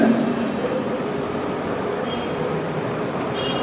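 Steady room noise of a lecture hall heard through the microphone in a pause between a man's spoken phrases, with a faint high tone near the end.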